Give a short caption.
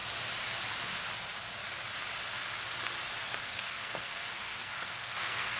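Food sizzling in a hot pan, a steady hiss.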